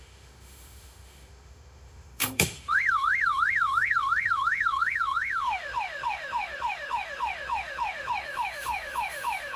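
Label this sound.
car alarm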